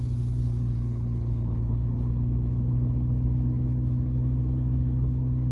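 Steady low drone of a car being driven, engine and road noise heard from inside the cabin.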